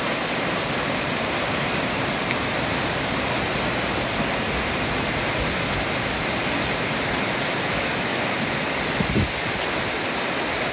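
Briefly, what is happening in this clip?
The Nenana River, a wide glacier-fed river, rushing steadily over its stony bed.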